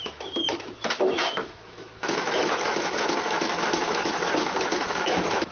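Nerf Mega blaster firing darts, with a few single clicks at first. About two seconds in it starts a rapid full-auto stream of shots, roughly six a second, which stops shortly before the end.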